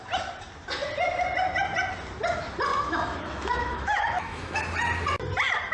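Large white dog yipping and barking excitedly while jumping on and wrestling a child: a rapid string of short, high calls that swoop up and down in pitch, loudest near the end.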